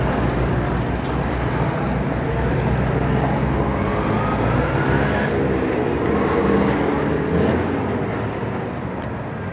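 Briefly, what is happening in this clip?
A motor vehicle's engine running with steady road noise.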